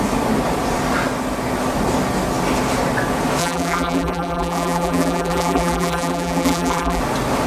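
Steady room hum with a constant low tone, with a few faint clicks now and then.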